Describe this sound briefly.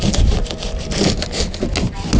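A large corrugated cardboard box being cut open along its side with a blade: irregular scraping and crunching of the cardboard.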